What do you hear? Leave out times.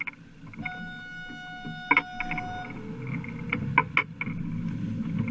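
Sounds aboard a small fishing boat at sea: a steady low rumble of water and wind against the hull, with scattered knocks and clicks on deck.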